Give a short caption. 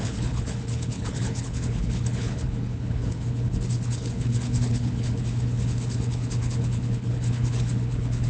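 Female domestic cat in heat meowing: a faint short call.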